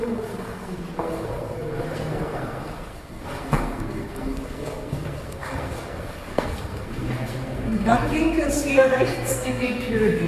Amtshaus Pelkum, Hamm, Germany - Ilsemarie von Scheven talks local history in situ
We visit the town hall (Amtshaus) Pelkum with the former city archivist Ilsemarie von Scheven. The 93-year-old guides us through the building along her memories. The staircase and corridors awaken memories; most of the rooms less so; a journey along Ms von Scheven's memories of a time when the archives of the new independent city of Hamm were housed here in the building or rather, were re-created under the careful hands of two, quote von Scheven, "50-year-old non-specialists"; a re-creation, literally like a Phoenix rising from the ashes. The women's mission was to "build a replacement archive for the city". The town's archives had been burnt down with the town hall in the bombs of the Second World War; the only one in Westphalia, as Ms von Scheven points out.
Where the memory leaves us, we explore what can nowadays be found in the building. The head of the city hall himself grants us access and accompanies us.
Nordrhein-Westfalen, Deutschland